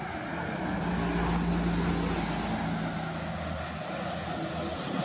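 Intercity coach's diesel engine running as it drives past, a steady low engine note with tyre and road noise that swells as it comes alongside and then eases as it pulls away.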